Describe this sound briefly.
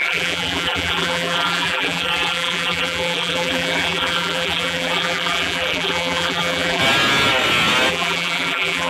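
Two-stroke chainsaw running at high revs while cutting along a coconut-lumber plank.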